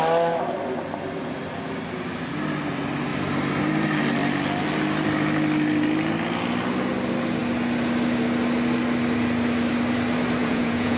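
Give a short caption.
Sports car engines revving as cars pull away one after another.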